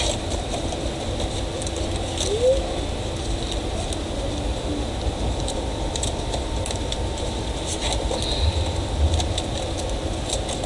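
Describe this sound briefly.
Scattered light plastic clicks and taps as a Dell Inspiron 15R-5521 laptop keyboard is laid into its palmrest and pressed down into place.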